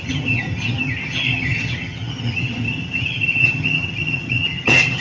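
Birds chirping: many short high chirps and quick falling notes, settling into a run of repeated notes in the second half. A single sharp knock sounds about five seconds in, the loudest moment.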